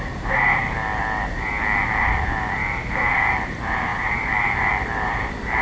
El Risco, Agaete, Las Palmas, Spain - frogs at night
evening frogs before the storm
27 February 2018, ~19:00